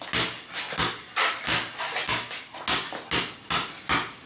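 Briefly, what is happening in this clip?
Basketball being dribbled on concrete.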